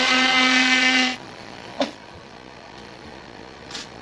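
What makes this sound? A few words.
motor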